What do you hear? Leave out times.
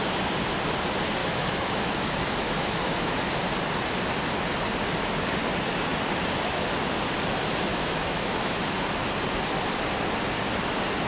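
Waterfall pouring over a concrete dam wall: a steady, even rush of falling water that does not change in level.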